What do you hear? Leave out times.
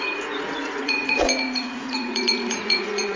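Cattle mooing over a steady clanking of cowbells.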